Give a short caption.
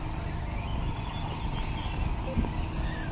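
Radio-controlled off-road cars running on a turf track: a faint whine of their motors rises and falls, under a low steady rumble.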